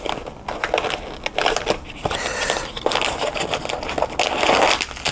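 Cardboard product box being opened and unpacked by hand: rustling, scraping and crinkling of the packaging with scattered sharp clicks and taps. The crinkling grows busier about three seconds in.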